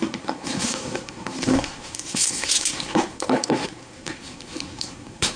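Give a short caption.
Cardboard and paper packaging being handled: a cardboard box is slid out of a shipping carton lined with tissue paper, its flaps are opened and a headset is lifted out of its tray. It gives irregular rustling, crinkling and scraping.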